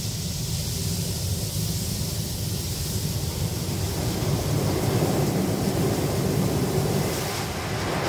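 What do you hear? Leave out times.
Automatic car wash heard from inside the car: water spraying and rotating brushes scrubbing over the windshield and body, a steady rushing over a low rumble.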